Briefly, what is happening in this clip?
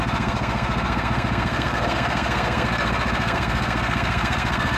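Gas engine of a Woodland Mills HM126 band sawmill running steadily.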